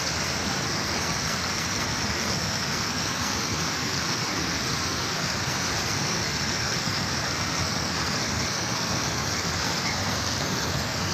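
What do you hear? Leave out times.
Water discharging at full force from a hydroelectric dam's spillway gates, a steady, loud rush of churning white water and spray with no let-up.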